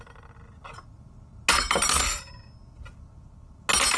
Sound effects > Objects / House appliances
FOODTware-Blue Snowball Microphone Spoon, Drop to Floor Nicholas Judy TDC
A spoon being dropped to the floor.